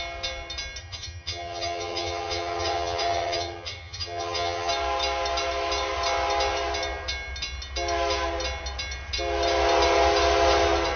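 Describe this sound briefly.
A Union Pacific diesel locomotive's multi-chime air horn on an approaching coal train.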